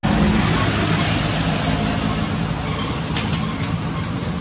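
Steady low outdoor rumble with a hum, like a nearby engine running, beginning after a split-second of silence; a few faint clicks come in the second half.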